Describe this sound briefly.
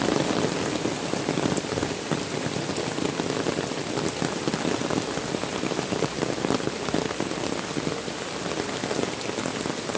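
Heavy rain falling steadily on water, leaves and muddy ground, with many close drops ticking.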